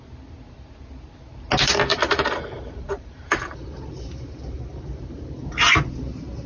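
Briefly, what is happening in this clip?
A spatula clicking and scraping against a plastic bowl while mixing a face-mask paste. Scattered light clicks.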